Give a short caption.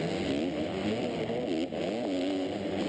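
Motocross bike engine heard up close from the bike at race pace, its pitch climbing and dropping over and over as the throttle is opened and closed through shifts and jumps.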